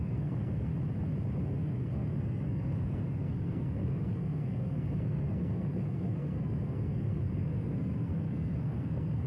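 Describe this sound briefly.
Motorcycle running at a steady pace with wind rushing over the microphone and a low drone underneath.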